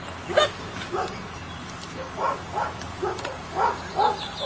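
A dog barking in short, repeated yaps, about two a second, the loudest one about half a second in.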